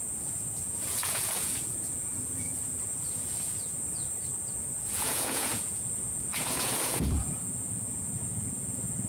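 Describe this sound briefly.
Steady high insect drone.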